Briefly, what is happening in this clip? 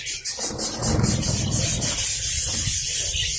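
Continuous scratchy rustling and rubbing from a wire carrier crowded with budgerigars as a hand reaches in among them over newspaper.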